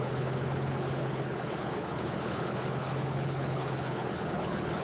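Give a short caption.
Lamborghini Gallardo's V10 engine running at a crawl.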